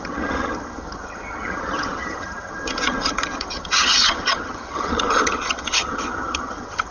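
Close rustling and sharp clicks of movement and gear handling near the microphone, with a short louder rustle about three and a half seconds in and scattered clicks after it, over a steady outdoor hiss.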